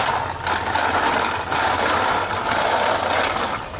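River snails' shells clattering against one another and a metal basin as hands stir them in water, a dense rattle of small clicks that swells in waves about once a second.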